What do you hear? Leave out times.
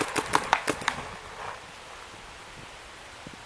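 Planet Eclipse Gmek mechanical paintball marker, running on compressed air, fired rapidly by hand on its slide trigger.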